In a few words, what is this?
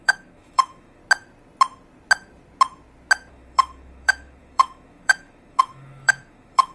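metronome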